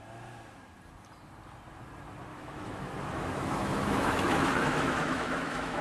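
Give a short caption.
Cars driving past on the road, tyre and engine noise.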